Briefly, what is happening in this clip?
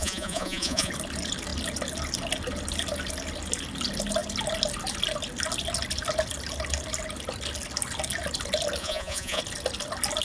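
Aquarium water bubbling and trickling steadily, a dense crackle of small bubbles and drips without pause.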